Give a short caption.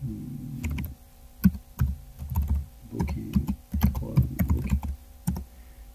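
Typing on a computer keyboard: irregular key clicks as a line of Java code is entered. A low, voice-like hum comes and goes in between.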